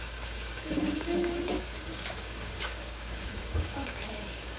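Egg base cooking gently in a frying pan on low heat: faint, steady sizzling with scattered small crackles. A short, soft sound comes about a second in.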